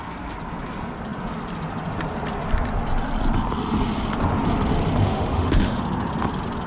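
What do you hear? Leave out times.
A road vehicle passes.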